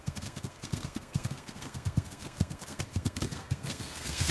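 Amur tiger's paws thudding on snow at a run, in quick, rhythmic, low footfalls about three or four a second. Near the end a broad rush of noise rises.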